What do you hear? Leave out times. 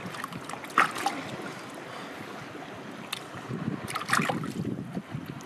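Shallow water splashing and dripping as hands rinse and squeeze a sea cucumber.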